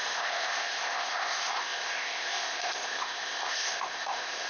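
Mouse button of a Macintosh LC III clicking: a handful of sharp single clicks, two of them in quick succession about three seconds in, with two short soft hisses in between over a faint steady hiss.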